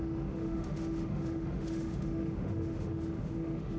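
Airbus A320 cabin noise on the ground: a steady engine and air-conditioning rumble, with a hum that pulses on and off about twice a second and a thin steady whine above it.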